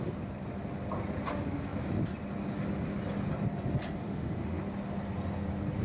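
Sugar cane stalks sliding and clattering out of a tipped-up tractor trolley, with a few sharp knocks, over a steady low drone of heavy engines and machinery running.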